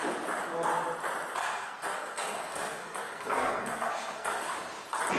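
A table tennis rally: the celluloid-type ball clicking sharply off bats and the table in quick succession. A louder burst of noise comes near the end.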